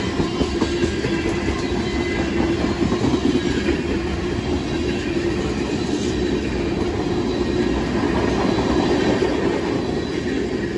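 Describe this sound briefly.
Freight train tank cars rolling past at close range: a steady, loud rumble of steel wheels on the rails, with occasional clicks from the wheels.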